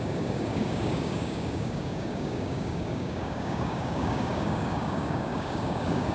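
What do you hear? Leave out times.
Sea waves breaking and washing onto the shore.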